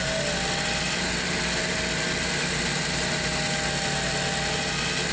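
Cue lathe running steadily while a cutting tool takes a pass along the spinning white ferrule tenon of a cue shaft, peeling off stringy chips: an even motor hum with a steady hiss from the cut.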